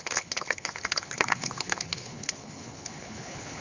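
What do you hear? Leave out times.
A crowd of wedding guests applauding, with quick irregular hand claps.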